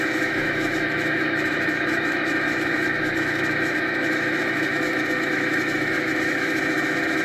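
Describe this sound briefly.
Yamaha TDM's parallel-twin engine running steadily under way at road speed, with wind and road noise, heard through an action camera's waterproof housing.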